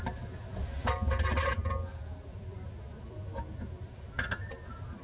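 Metal clinks and clanks as a pry bar levers at the shoe and spring parts of a truck's S-cam drum brake, with a louder burst of ringing metal about one and a half seconds in, over a steady low rumble.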